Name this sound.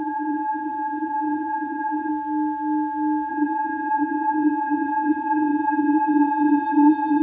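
singing bowl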